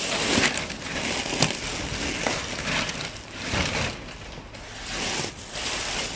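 Irregular crackling rustles and a few sharp clicks of wood-shaving bedding as a long-haired guinea pig moves about its cage and noses into its food bowl.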